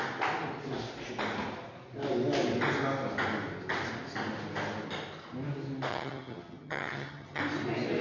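Table tennis rally: a plastic ball struck back and forth by rubber paddles and bouncing on the table, sharp clicks at about two to three a second.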